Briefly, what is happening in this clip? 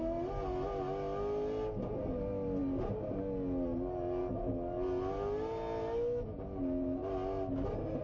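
Aston Martin Vantage rally car's engine driven hard, heard from inside the cabin: the pitch climbs as it revs up.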